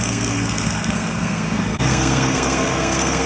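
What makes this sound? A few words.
spray gun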